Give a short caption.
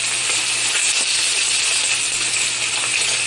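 Food sizzling in a hot pan.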